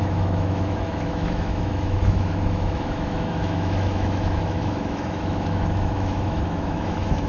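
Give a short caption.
Boat engine droning steadily at one pitch.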